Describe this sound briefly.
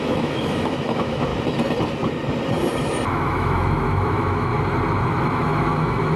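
Passing trains: an electric commuter train's wheels clack over rail joints.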